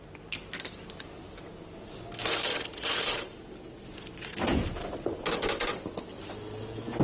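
Office handling noises: a few light clicks, short rustling bursts and a quick cluster of sharp taps, then a loud thump near the end.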